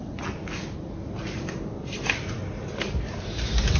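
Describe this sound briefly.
Scattered light clicks and rustles.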